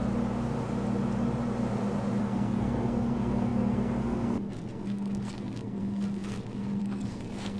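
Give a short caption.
Kitchen ambience: a steady electrical hum, with a few sharp clicks and light knocks of utensils and metal tongs.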